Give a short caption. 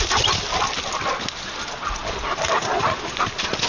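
A vizsla and two other dogs playing rough on crusty snow: irregular scuffling and crunching of paws, with brief dog vocal sounds.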